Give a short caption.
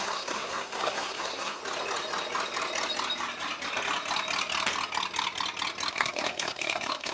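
Chevrolet El Camino engine running at idle, just started after a no-start, spitting as it runs: the owner says the ignition timing is definitely off.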